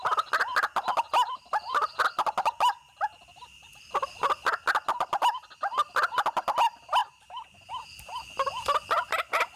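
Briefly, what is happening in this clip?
White-breasted waterhen calls played as a lure: long runs of rapid, harsh repeated notes, loud and nearly continuous.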